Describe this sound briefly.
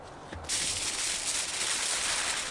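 Aluminium foil being handled.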